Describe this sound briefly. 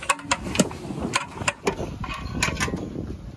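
Long metal spatulas knocking and scraping against large steel cooking pots as raw chicken in spice paste is stirred.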